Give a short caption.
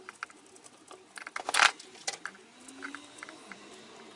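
Small metal clicks, taps and scrapes of hand work on a Motobecane Mobylette moped engine's ignition stator plate: a screwdriver snugging the contact-breaker points screw and the parts being handled.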